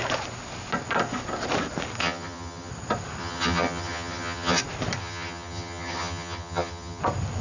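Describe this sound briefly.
Packaging on a new tractor auger being torn and crumpled by hand: scattered crackles and clicks.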